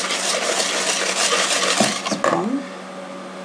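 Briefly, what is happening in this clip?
Wire balloon whisk beaten fast by hand in a plastic mixing bowl, a rapid run of scraping, clicking strokes as an egg is beaten into creamed butter and sugar for a cake batter.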